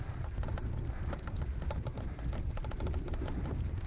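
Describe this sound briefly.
Wind buffeting the helmet microphone with a steady low rumble, over irregular crunching and clicking from moving fast along a dirt road behind two pulling dogs.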